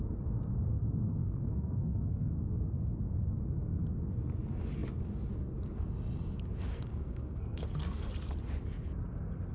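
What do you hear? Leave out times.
Steady low rumble of wind and water around a pedal kayak under way.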